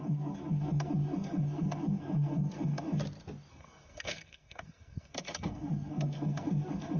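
Old Dacia's starter motor cranking the engine slowly and laboriously, a rhythmic pulsing of about four or five compression strokes a second. It stops with a click about halfway through and then cranks again. The slow cranking is the sign of too little current getting through thin 125-amp jumper cables.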